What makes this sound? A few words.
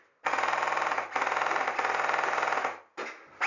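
airsoft rifle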